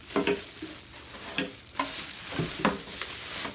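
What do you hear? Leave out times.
Plastic packaging rustling and crinkling as items are unwrapped by hand, with a few light knocks from the things being handled.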